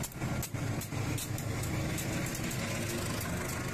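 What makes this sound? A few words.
diesel locomotive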